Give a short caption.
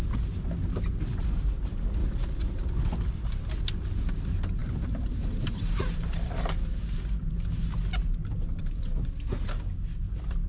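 2006 Volkswagen Polo 1.4 on the move, heard from inside the cabin: a steady engine drone and road rumble, with scattered small knocks and ticks.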